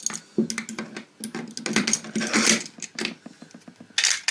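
MP-654K CO2 air pistol being handled: a run of small metallic clicks and rattles, busiest about two to three seconds in. Near the end there is a short, louder scrape as the magazine at the base of the grip is worked.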